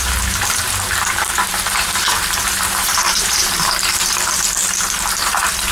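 Marinated chargha chicken shallow-frying in hot oil in a pot, sizzling steadily with many small crackles. The chicken has fried for about 20 minutes and is fully cooked.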